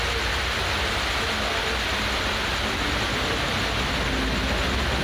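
Helicopter flying low nearby: a steady heavy rush of rotor and engine noise with a low rumble, growing a little louder near the end.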